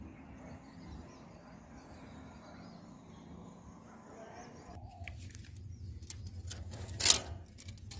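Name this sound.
tape measure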